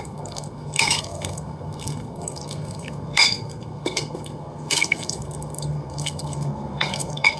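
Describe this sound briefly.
Chopsticks clicking against a plate a few times while mixing marinated pork.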